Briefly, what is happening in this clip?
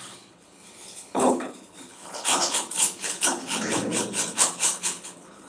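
Folding knife blade carving a wooden block by hand: a run of uneven scraping cuts, some short and sharp, some longer, as shavings are taken off the wood.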